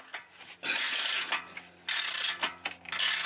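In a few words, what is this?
ratchet wrench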